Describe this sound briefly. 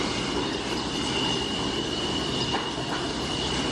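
An R160A New York City subway train pulling into a station and braking to a stop: a steady rumble of wheels on rail, with a high, steady wheel squeal and clicking over the track joints.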